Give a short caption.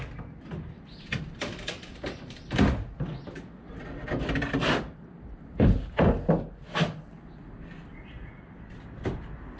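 Wooden boards and timbers knocking and banging as they are handled during manual demolition.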